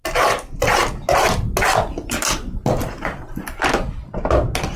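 Sealed cardboard trading-card boxes sliding and scraping against each other and the tabletop as they are shifted: a quick series of short, rasping rubs, roughly two a second.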